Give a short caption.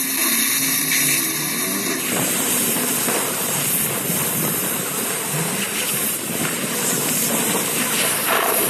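Oxy-fuel cutting torch hissing as its flame cuts through the steel of an excavator bucket.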